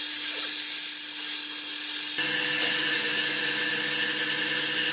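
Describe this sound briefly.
Sandpaper rubbing against a wooden vase spinning on a wood lathe: a steady hissing rub over the steady hum of the lathe motor.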